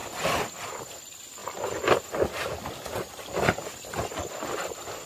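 Rustling of a heavy waterproof protective suit and rubber boots scuffing on a concrete step as the suit is adjusted, in irregular bursts with the loudest about half a second in, halfway, and near two-thirds of the way through.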